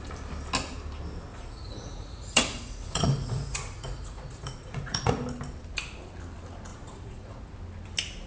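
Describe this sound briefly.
Metal spoons clinking and scraping on plates as two people eat, in scattered sharp clicks.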